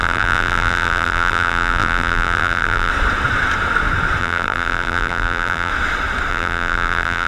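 Whitewater rapids rushing steadily around a raft, with some wind rumble on the microphone.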